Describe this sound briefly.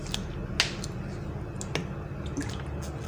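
A few faint, sharp clicks and taps of small things being handled.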